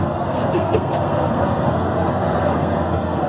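Steady road and engine noise of a vehicle driving through a road tunnel, heard from inside the cab.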